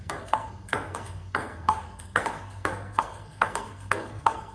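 Table tennis rally: the ball clicks in turn off the bats and the table in a steady run of about three to four hits a second, many with a short ringing ping.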